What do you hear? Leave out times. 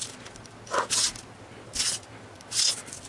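Ballpoint pen scratching across paper in a series of short, irregular strokes, with the sheet and a metal ruler being shifted on a hard tiled floor.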